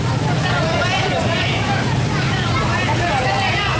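Crowd of parade carriers and onlookers talking and calling out at once, several voices overlapping, over a steady low rumble.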